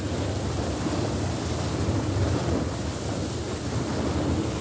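Steady wind buffeting the microphone on the open deck of a moving sightseeing boat, mixed with the rush of water and a low rumble from the boat.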